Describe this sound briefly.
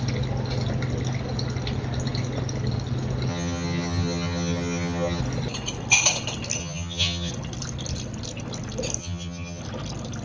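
Kitchen prep sounds: a water tap running steadily.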